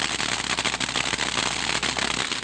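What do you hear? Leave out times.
Top Fuel dragster's supercharged nitromethane engine idling with a rapid crackle at the starting line.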